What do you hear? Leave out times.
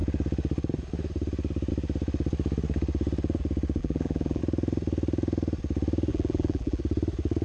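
2011 Husqvarna TE 449's single-cylinder four-stroke engine running while the dirt bike is ridden, its pitch rising and falling with the throttle and briefly dipping several times as the throttle is rolled off.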